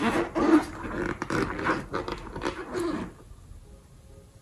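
Liquid-filled latex balloon being squeezed and handled, its rubber squeaking and rubbing irregularly under the fingers for about three seconds, then falling quiet.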